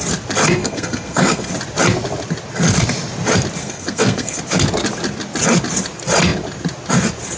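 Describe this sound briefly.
Hand blade shaving a seasoned hickory axe handle clamped in a vise.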